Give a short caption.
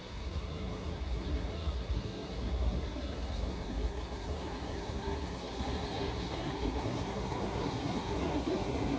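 Alstom metro train heard from inside the passenger car as it pulls away.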